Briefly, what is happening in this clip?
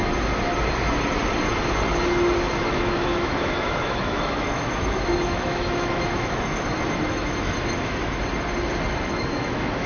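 Steady low rumbling ambient noise of a covered shopping arcade.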